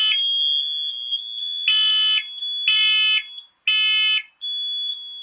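Smoke alarms sounding under test, the Kidde KN-COSM-IB among them: loud half-second beeps about a second apart in groups of three, the temporal-three fire alarm pattern. A second, steadier high-pitched alarm tone sounds underneath.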